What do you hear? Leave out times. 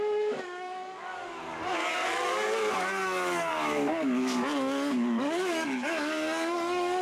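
Race car engine revving hard, its pitch climbing through the gears and dropping on downshifts several times.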